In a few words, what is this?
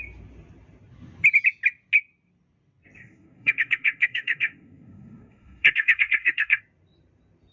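bulbul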